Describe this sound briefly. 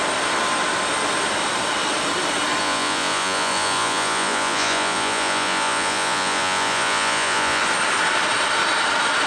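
Boeing 747-400's four turbofan jet engines running at taxi power.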